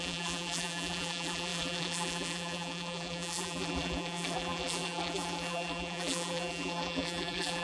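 Paper-towel production line running: a steady machine drone and whine, with a sharp click repeating about every second and a half as the machinery cycles.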